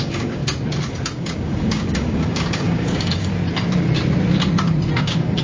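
Many short metallic clicks and knocks as the cast-metal head of a chaff cutter is handled and seated on a steel stand, over a steady low engine-like drone.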